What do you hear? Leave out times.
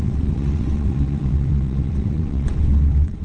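Steady low rumble of an airliner cabin on landing.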